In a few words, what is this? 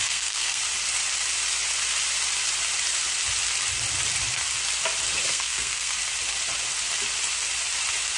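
frying pan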